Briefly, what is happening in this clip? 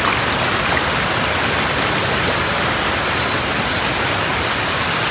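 Steady rushing of river water over rocks and falls, with a few faint clicks.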